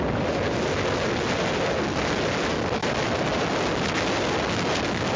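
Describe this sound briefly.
Royal Enfield Thunderbird 500's single-cylinder engine running at highway cruising speed, its exhaust thump buried in a steady rush of wind on the camera microphone.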